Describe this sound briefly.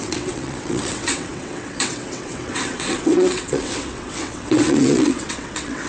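Fingers mixing rice with curry on a steel plate, making light clicks and scrapes against the metal, along with close chewing sounds.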